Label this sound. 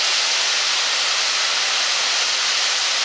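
steam locomotive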